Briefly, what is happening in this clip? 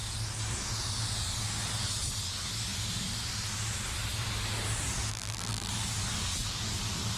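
Automotive paint spray gun hissing steadily as it sprays paint.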